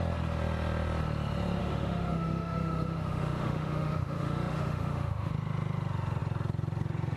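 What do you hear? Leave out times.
Motorcycle engine running under way, heard close up from the fuel tank.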